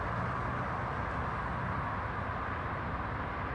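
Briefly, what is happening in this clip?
BNSF diesel-electric freight locomotive approaching at the head of a train of open hopper cars, its engine giving a steady low drone under an even noise of the moving train.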